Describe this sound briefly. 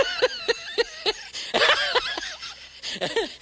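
A person laughing and chuckling.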